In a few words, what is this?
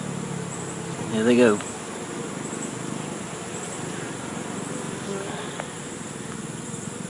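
bees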